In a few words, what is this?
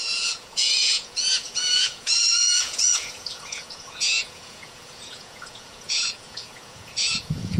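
blue jay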